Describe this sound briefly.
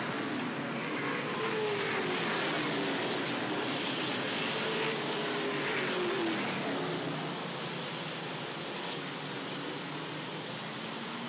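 A field of Sportsman-class race cars running past on the track, several engines revving at once and rising and falling in pitch as they accelerate and lift.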